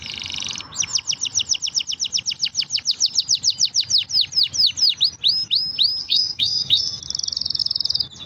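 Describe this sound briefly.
Green domestic canary singing: long runs of fast repeated high notes.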